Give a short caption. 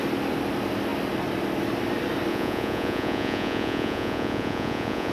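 A forklift's engine running steadily at constant speed.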